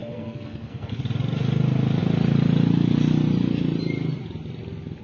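A motor vehicle passes close by. Its engine swells over about a second, holds, then fades away about four seconds in.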